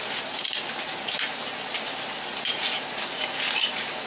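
Four short, sharp clicks spread across a few seconds, the first a quick little cluster, over a faint steady background hiss.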